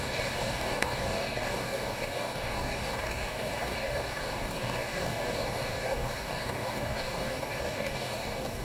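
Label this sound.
background noise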